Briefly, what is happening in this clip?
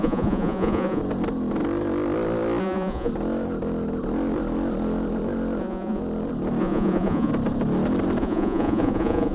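Off-road motorcycle engine close to the microphone, its pitch rising and falling continuously as the throttle is worked over a rough trail, with scattered knocks and rattles from the bike over the ground.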